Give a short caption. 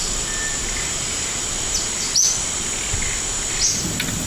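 Outdoor forest ambience: a steady high-pitched insect drone runs throughout.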